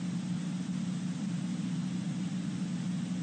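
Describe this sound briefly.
Steady low hum over a faint hiss, unchanging throughout: the auditorium's background room tone.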